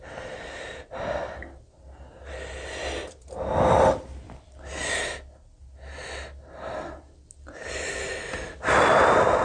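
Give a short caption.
A man gasping and breathing hard through the mouth, sharp breaths drawn in again and again with sniffs and wheezy exhales, some short and some long: his reaction to the burn of eating very hot green chillies.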